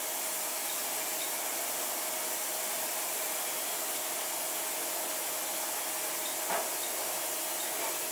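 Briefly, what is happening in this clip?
Takisawa TMM-250 twin-spindle CNC lathe running under a function test.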